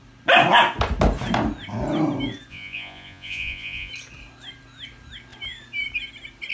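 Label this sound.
dog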